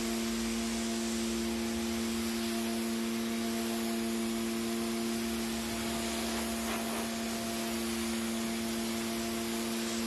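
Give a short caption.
Electric pressure washer running steadily, its pump motor humming under the hiss of the water jet spraying the floor tiles.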